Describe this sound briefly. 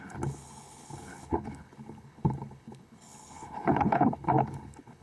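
Scuba regulator breathing underwater: a few short hissing inhalations and gurgling rushes of exhaled bubbles.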